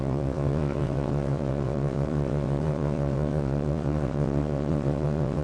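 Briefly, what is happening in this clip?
Road noise inside a moving Mazda 2: a steady low drone over tyre roar. It is the rear-end noise that the mechanic traces to a feathered left-rear tyre rather than a wheel bearing.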